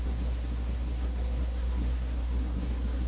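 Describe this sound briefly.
Loud, steady electrical buzz: a mains-type hum with a stack of overtones under a constant hiss, which never changes. It is noise on the soundtrack of a silent 8mm home movie, not sound from the scene filmed.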